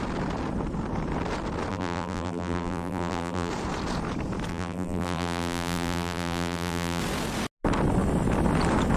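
Wind rushing over the microphone together with the engine and road noise of a vehicle travelling along a road. It cuts out for a split second about seven seconds in and comes back a little louder.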